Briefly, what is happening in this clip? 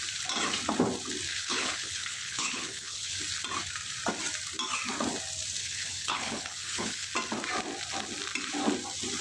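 Tempeh pieces sizzling steadily as they stir-fry in oil in a wok.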